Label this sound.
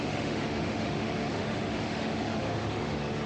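motorboat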